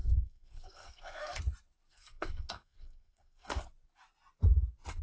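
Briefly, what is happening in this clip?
A cardboard trading-card box (2019 Bowman's Best) being handled and opened by gloved hands. Irregular knocks and thuds of the box on the table, mixed with rustling of cardboard and crinkly wrapping.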